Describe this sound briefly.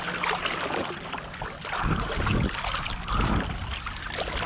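Water sloshing and splashing close around a camera held at the waterline as a person wades holding a large fish, with wind on the microphone.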